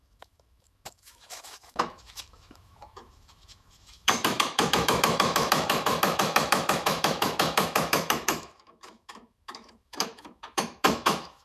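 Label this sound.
metalworking tool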